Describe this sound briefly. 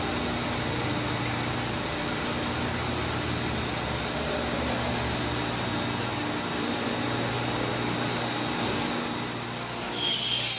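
Straight-line glass-edging machine running steadily with a low hum, its grinding wheels working the edge of a 6 mm mirror sheet.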